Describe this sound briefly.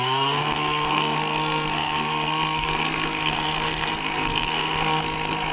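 Kioritz (Echo) 26 cc two-stroke brushcutter engine running at a rough idle.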